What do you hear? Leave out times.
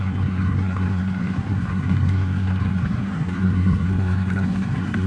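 Kubota DC-70 Plus combine harvester's diesel engine running steadily under working load while it cuts rice, a steady low drone.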